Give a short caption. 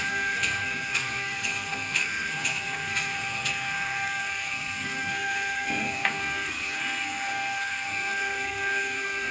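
Gantry loading robot running with a steady mechanical whine of several tones.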